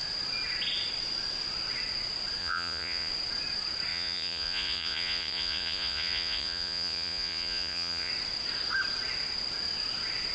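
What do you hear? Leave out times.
Eastern whip-poor-will singing.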